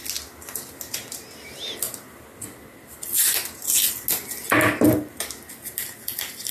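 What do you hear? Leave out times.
Small scraps being crumpled and torn between the fingers: irregular dry crinkling and crackling, with a few louder crackles.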